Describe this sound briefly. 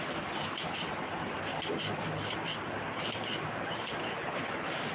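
Scissors snipping by hand.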